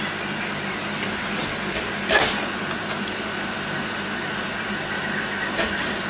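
Cricket chirping, a high pulsed trill of about three to four pulses a second that pauses for a couple of seconds midway, over a faint steady hum. A single sharp click a little under two and a half seconds in is the loudest sound, and fainter ticks follow later.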